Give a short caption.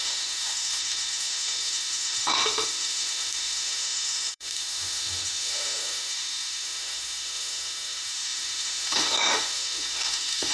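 Diced carrots and green peas sizzling steadily as they stir-fry in a nonstick frying pan, turned with a wooden spatula.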